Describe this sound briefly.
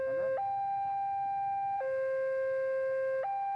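Railway level-crossing warning alarm sounding a steady two-tone signal.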